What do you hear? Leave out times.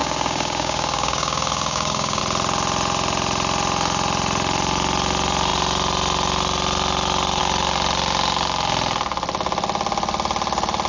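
Small single-cylinder oscillating (wobbler) model engine running on air, a steady pitched hum whose pitch wanders as its speed changes.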